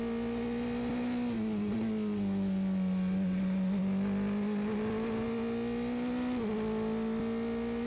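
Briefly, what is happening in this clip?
Dallara F317 Formula 3 race car's engine heard onboard at high revs on a flying lap.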